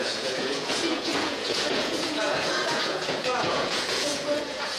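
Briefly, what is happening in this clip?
Spectators and coaches talking and calling out around a boxing ring, with a few short sharp knocks.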